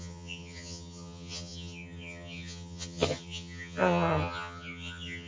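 A chicken gives one short, loud call falling in pitch about three and a half seconds in, over small birds chirping. A single sharp click comes just before it.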